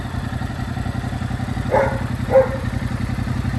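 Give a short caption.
Yamaha MT-07's 689 cc parallel-twin engine idling steadily.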